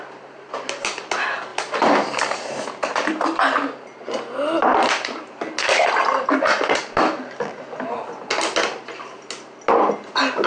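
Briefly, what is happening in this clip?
Forks clinking and scraping against bowls during eating, in many scattered sharp clatters, with short bits of voice between them.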